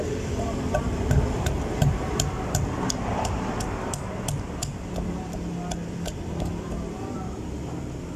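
Pestle pounding garlic cloves and ginger in a mortar: a run of short knocks, about two or three a second, the first one the loudest.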